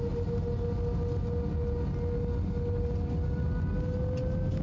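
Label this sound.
jet engine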